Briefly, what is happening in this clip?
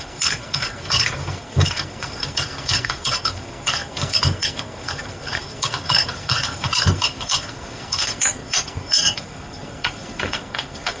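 Small clicks, taps and scraping of tools and metal parts as a Husqvarna 357 chainsaw is disassembled by hand.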